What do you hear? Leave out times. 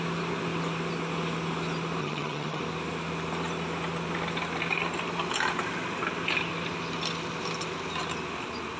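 Kubota M6040SU tractor's diesel engine running steadily while its rotavator churns through flooded mud.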